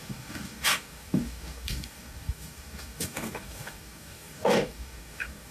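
Soft, scattered handling noises of hands working over whole scored fish on a wooden cutting board, with one short, sharper sound about three-quarters of the way in.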